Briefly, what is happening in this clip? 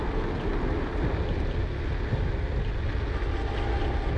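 Wind buffeting a GoPro Hero 8's microphone while riding an e-bike: a loud, steady low rumble with occasional knocks.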